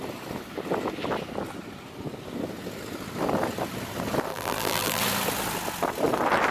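Light helicopter flying past in the air, its rotor and turbine running steadily, with wind gusting hard on the microphone, strongest near the start and the end.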